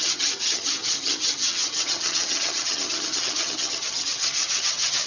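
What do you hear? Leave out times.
Sandpaper on a wooden paint paddle used as a flat sanding block, rubbed by hand over a painted steel car fender in quick, steady back-and-forth strokes. It is scuffing down the old paint in preparation for painting.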